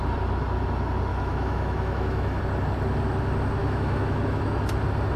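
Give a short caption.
Semi-truck diesel engine running with road noise, heard from inside the cab while driving at about 30 to 40 mph.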